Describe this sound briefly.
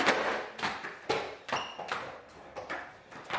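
Skateboards on a bare concrete floor during flatground tricks: a run of sharp pops and smacks at irregular intervals as tails snap and boards land, with rolling wheels between them.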